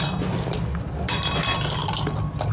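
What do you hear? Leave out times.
Light metal clinks and taps of oil-filter parts being handled: end caps and filter cartridges knocking against the metal filter housings, irregular and faint, coming in quick clusters now and then.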